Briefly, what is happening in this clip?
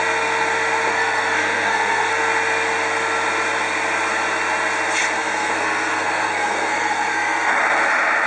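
Steady mechanical hum with hiss.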